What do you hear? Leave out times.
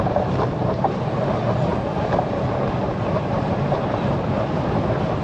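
Steady wind rushing over the microphone of a camera carried on a moving bicycle, a constant low rumble and hiss without breaks.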